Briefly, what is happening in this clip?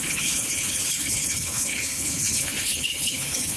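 An engine runs steadily amid workshop noise.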